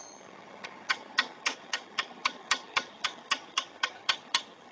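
Hammer tapping on metal in a steady rhythm: about fifteen sharp strikes at roughly four a second, starting about a second in and stopping shortly before the end.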